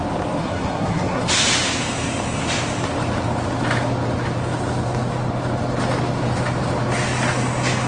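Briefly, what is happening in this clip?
Volvo B9TL double-decker bus heard from inside while driving.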